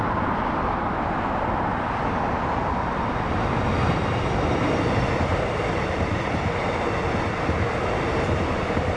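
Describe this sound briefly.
X'trapolis 100 electric multiple-unit train passing along the track, its wheels running on the rails with a steady high-pitched whine.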